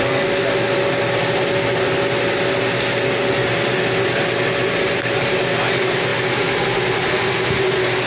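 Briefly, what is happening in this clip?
Steady hum of machine-shop machinery, CNC machining centres running.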